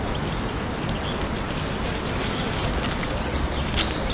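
Small birds chirping, many short high rising and falling notes coming thicker in the second half, over a steady low outdoor rumble.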